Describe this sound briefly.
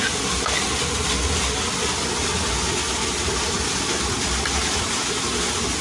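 A steady background hiss, most likely insects in the forest. Over it come a few light clicks of a calabash bowl against a pot as pasta is scooped out and served.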